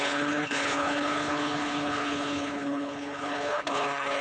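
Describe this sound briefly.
Ford EF Falcon engine running hard through a burnout, its pitch rising and falling as the throttle is worked, over the hiss and squeal of the spinning rear tyres.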